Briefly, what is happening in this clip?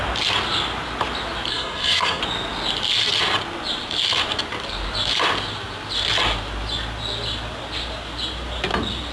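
Cleaver chopping green onion stalks on a wooden cutting board.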